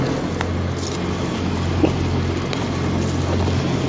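Steady low mechanical hum from greenhouse heating equipment, with faint scattered clicks and one sharper click about two seconds in.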